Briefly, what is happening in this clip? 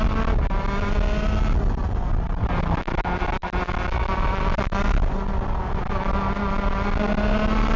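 125cc gearbox kart's two-stroke engine running hard, heard from onboard, its revs rising and falling through the corners.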